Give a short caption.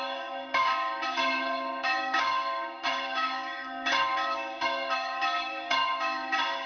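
Church bells swung full circle by hand, striking over and over in a quick, irregular, overlapping clangour while their ringing carries on underneath.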